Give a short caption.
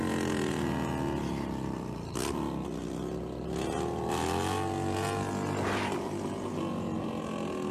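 Motorcycle engines revving, their pitch rising and falling repeatedly with the throttle, with a few short sharp clicks.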